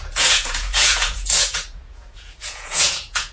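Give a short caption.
Protective plastic film being peeled back along the edge of a PVC windowsill: about a dozen short, irregular rustling, scraping strokes.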